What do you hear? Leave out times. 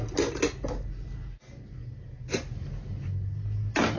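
Cookware and dishes being handled.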